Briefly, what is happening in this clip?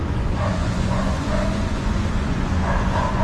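City street traffic: car engines running at a roundabout.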